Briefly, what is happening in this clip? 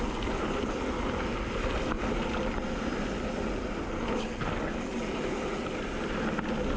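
Wind rushing over a helmet-mounted action camera's microphone, mixed with the rumble of mountain bike tyres on a dirt trail.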